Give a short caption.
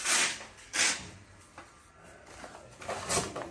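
Fabric positioning straps on an X-ray patient stand being handled and pulled loose. There are three short scratchy rips.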